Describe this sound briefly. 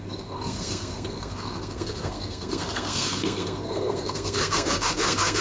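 Graphite pencil shading on drawing paper: quick back-and-forth strokes of the lead rubbing the paper, stopping briefly a few times.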